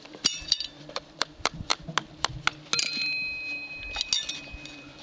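A metal horseshoe and farrier's tools clinking as they are handled against a hoof: a quick series of sharp metallic clinks, one of which rings on for about a second about halfway through.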